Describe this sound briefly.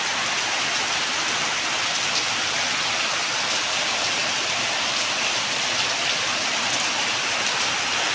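Heavy rain pouring steadily onto a stone-paved terrace.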